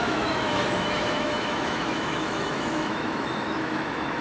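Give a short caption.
NorrTåg X62 electric multiple unit (Stadler FLIRT) pulling into a station and slowing to a stop.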